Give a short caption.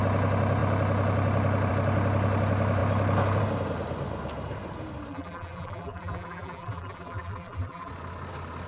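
Sonalika DI-740 tractor engine running at high steady revs while the hydraulic lift tips the loaded trolley.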